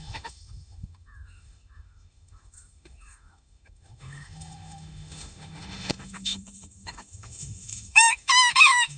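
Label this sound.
rooster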